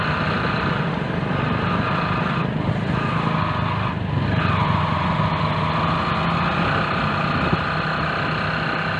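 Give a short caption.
Small motorcycle engine running while riding, its pitch shifting up and down several times with throttle and gear changes.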